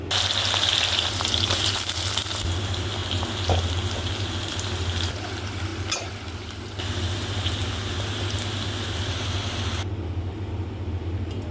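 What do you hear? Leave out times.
Vegetables (sliced onions and bitter gourd) sizzling in hot oil in a wok, with stirring from a slotted spatula.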